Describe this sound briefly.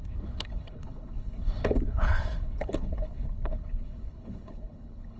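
Wind and water against a fishing kayak on open sea, a steady low rumble, with a few sharp clicks and short rustles of handling.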